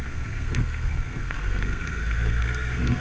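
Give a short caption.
Car's engine and tyres on a wet, rough road, heard from a camera mounted on the vehicle's front.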